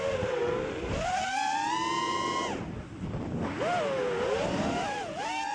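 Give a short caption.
Emax Hawk 5 FPV racing quadcopter's brushless motors whining, the pitch following the throttle.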